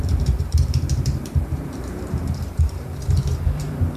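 Typing on a computer keyboard: quick, irregular keystrokes with a dull thud under each, the clicks thinning out toward the end.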